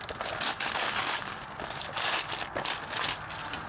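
Christmas wrapping paper being torn and crumpled off a gift: a continuous run of crackling rips and crinkles.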